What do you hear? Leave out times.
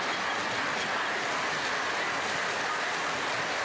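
Lionel O-gauge freight cars rolling past close by on three-rail track, their wheels clattering over the rail joints in a steady rolling noise.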